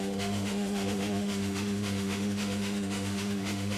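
A man's voice holding one long, steady sung note at the end of a line of an Amazonian icaro, over a rattle shaken in a quick, even rhythm.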